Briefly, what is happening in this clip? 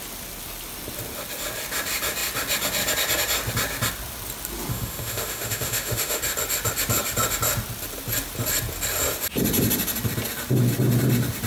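Charcoal stick scratching and rubbing across drawing paper in short, uneven strokes.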